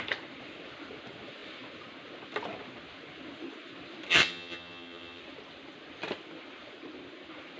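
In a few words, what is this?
stick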